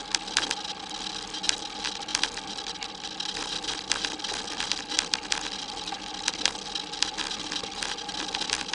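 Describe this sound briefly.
Bicycle rolling over a bumpy dirt farm track, with the bike and camera mount rattling and knocking constantly over a steady hum and a faint steady whine.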